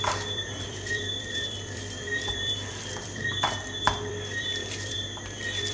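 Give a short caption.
Ground beef being squeezed and shaped by hand into patty balls in a stainless steel mixing bowl, with a dozen or so short knocks of hand and meat against the bowl. A steady faint hum runs underneath.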